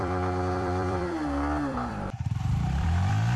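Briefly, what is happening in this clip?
Engine of the off-road vehicle revving hard and held at high revs.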